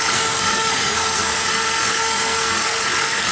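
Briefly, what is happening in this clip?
Handheld power drill running at steady speed, its diamond-coated tube bit grinding through a mirror: a constant motor whine over a gritty grinding noise. The hole is being drilled from one side only, which leaves large chips on the back of the glass.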